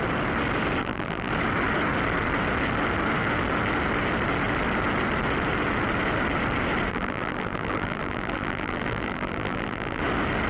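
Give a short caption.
Mosquito NRG hang-glider harness motor running steadily under power in flight, its pusher propeller droning at a constant pitch with airflow noise.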